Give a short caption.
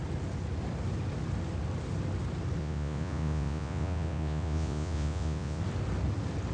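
Motorboat engines running steadily under way, a constant low rumble, with wind buffeting the microphone and water rushing past the hull.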